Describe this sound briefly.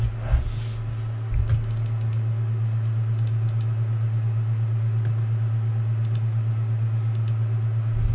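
Computer keyboard keystrokes and scattered mouse clicks over a steady low hum.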